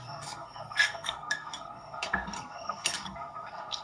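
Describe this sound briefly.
A stone pestle grinding and knocking against a stone mortar (Indonesian cobek and ulekan) as chilli sambal is worked.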